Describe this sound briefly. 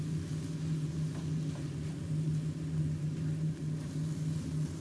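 Steady low mechanical hum with a noisy hiss over it, while a wooden spatula stirs and scrapes fried rice in a metal frying pan on a gas hob.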